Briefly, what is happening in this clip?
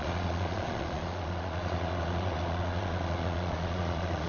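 EP5500 Shark V industrial hammer-rotor shredder running under load while shredding branches and green waste: a loud, steady engine and rotor drone at a constant pitch.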